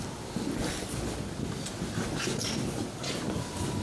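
Low steady room rumble with a few faint short rustles and knocks of people shuffling and moving close by.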